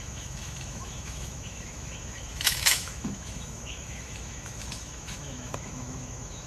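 Steady high-pitched drone of forest insects, with two quick harsh bursts a fraction of a second apart about two and a half seconds in.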